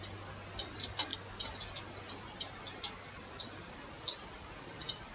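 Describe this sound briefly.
Computer mouse and keyboard clicks.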